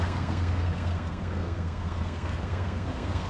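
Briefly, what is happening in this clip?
Seaside wind and surf noise over a steady low rumble.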